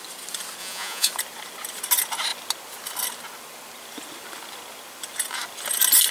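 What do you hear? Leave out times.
Light metallic clinks and rattles of a UCO aluminium candle lantern being handled as its glass chimney is slid up, with some rustling, coming in scattered clusters of clicks.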